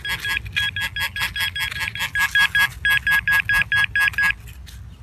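Makro pinpointer beeping fast and without let-up, about six beeps a second, falling silent for about a second near the end. The pinpointer is malfunctioning, though the owner wonders whether a strong signal is the cause.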